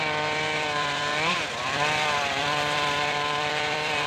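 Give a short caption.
Homemade circular saw bench cutting a hardwood log.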